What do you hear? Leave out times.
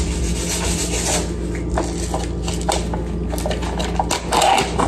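Plastic food packaging rustling and crinkling as a pouch of rice is handled and opened.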